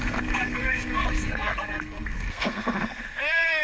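A person's voice calling out in drawn-out sounds without clear words, over an even noise of wind and water. The last call, near the end, is the longest.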